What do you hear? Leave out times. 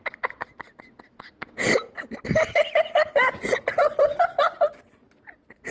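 A person laughing hard in several long bouts of rapid, pulsing laughter, with short breaks for breath between them.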